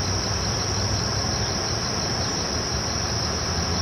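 Crickets singing in one steady, high-pitched drone, with a faint low rumble beneath.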